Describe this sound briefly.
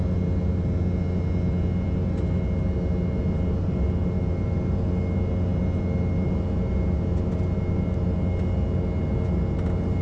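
Steady jet cabin noise of an Embraer E195 in flight: a loud, even rush of air and the deep drone of its turbofan engines, with a low hum and a faint high whine held throughout.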